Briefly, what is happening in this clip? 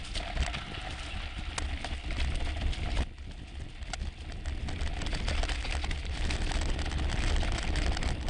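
Wind buffeting the microphone over the rattle and tyre noise of a mountain bike riding a rough dirt trail, with a few sharp knocks from the bike over bumps.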